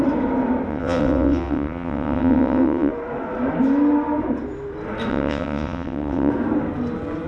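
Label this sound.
cow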